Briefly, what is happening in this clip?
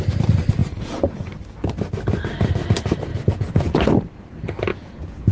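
Light rubbing and scratching of hands and card on paper over a tabletop.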